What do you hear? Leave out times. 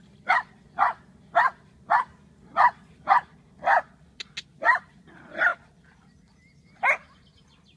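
A small dog barking in play.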